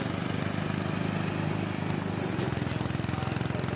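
Small engine-powered rice thresher running steadily while rice stalks are fed in and straw is blown out, its motor going with a fast, even pulse.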